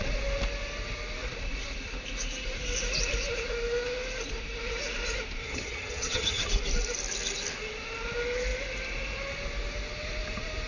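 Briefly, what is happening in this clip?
Electric go-kart motor whining, its pitch rising and falling as the kart speeds up and slows through the corners, with tyres squealing in the first turns.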